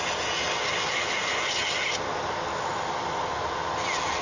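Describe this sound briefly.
Makartt nail dust collector fan running steadily, under an electric nail drill grinding acrylic off a nail.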